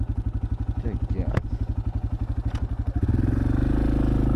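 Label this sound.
motorcycle engine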